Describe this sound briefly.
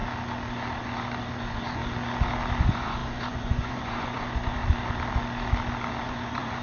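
Spirit box sweeping through radio stations: a steady static hiss over a low hum.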